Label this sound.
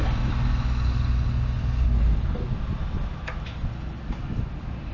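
wood shaving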